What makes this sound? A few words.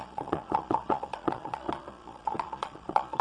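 spoon on glass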